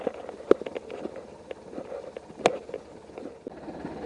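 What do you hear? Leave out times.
Footsteps crunching over twigs, brush and mud, with irregular snaps and clicks.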